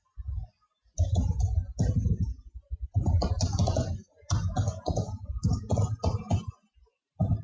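Typing on a computer keyboard: runs of keystrokes with short pauses between them, beginning about a second in.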